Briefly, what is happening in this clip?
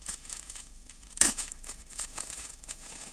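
Plastic courier mailer bag crinkling and tearing as it is pulled open by hand, in several stretches with short pauses.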